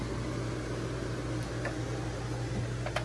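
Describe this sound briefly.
Steady low hum of a running machine or engine.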